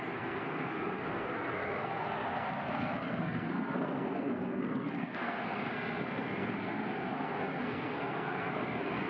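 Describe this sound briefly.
Harrier jump jet's Pegasus vectored-thrust turbofan running at high power in slow, low flight: a loud, steady jet roar.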